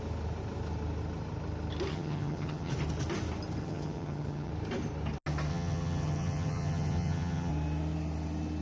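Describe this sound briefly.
Diesel engine of a Hitachi mini excavator running steadily, its pitch shifting a little as the hydraulics take load, with several thuds and rattles as buckets of cattle manure are dumped into a steel-sided trailer.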